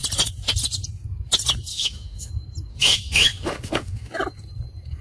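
Young macaques squealing in a string of short, high-pitched bursts, loudest about two and a half seconds in. A loud scraping rustle comes right at the start.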